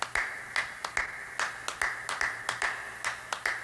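Sharp claps in a steady rhythm, about two and a half a second with softer claps between, over a faint low hum.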